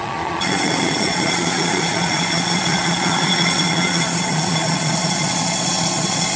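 Metal lathe running with a turning tool cutting the final drive centre for a 2-inch-scale Fowler showman's traction engine. The sound is steady machining noise. About half a second in it grows louder and a steady high whine joins as the tool takes the cut.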